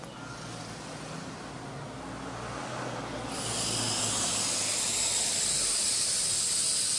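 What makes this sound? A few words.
quadcopter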